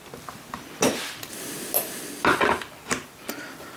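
A few sharp clicks and knocks, with some brief rubbing, as metal concealed cabinet hinges are handled and set onto a cabinet door panel on a workbench.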